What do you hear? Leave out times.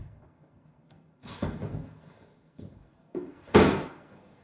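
A performer's body thudding and scuffing on a wooden stage floor as he rolls and drops down: a series of about eight thumps.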